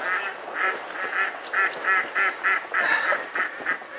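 Ducks calling: a long run of short, evenly spaced calls, about three a second.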